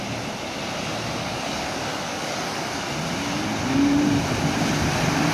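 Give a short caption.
Jeep Wrangler ploughing through a deep muddy water hole: a swelling rush and slosh of water.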